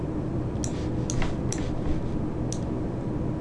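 Computer mouse clicking: about five short, sharp clicks at uneven intervals, over a faint steady background hum.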